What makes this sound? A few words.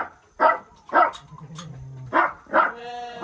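dog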